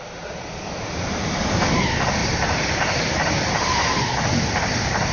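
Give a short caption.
Electric multiple-unit passenger trains passing through a station.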